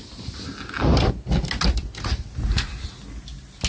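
Handling noise: a string of soft knocks and clicks as a heating pad's plastic controller and cord are picked up and moved. The loudest knock comes about a second in, and a sharp click comes near the end.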